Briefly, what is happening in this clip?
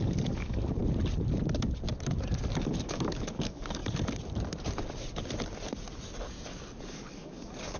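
Wind buffeting the microphone and choppy water lapping at a sit-on-top kayak, with many scattered clicks and knocks as a small dogfish is brought aboard and handled.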